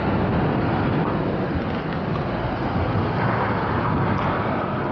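Wind buffeting the microphone and the electric unicycle's tyre rolling over loose gravel and dirt, a steady rushing noise with a few faint clicks.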